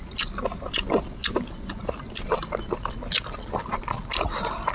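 Close-miked eating of instant noodles: chewing and slurping with irregular wet mouth clicks and smacks, several a second.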